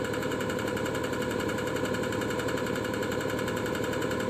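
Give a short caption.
Common rail injector test bench running: its high-pressure pump drive hums with steady tones while the mounted diesel injector fires in a fast, even rattle.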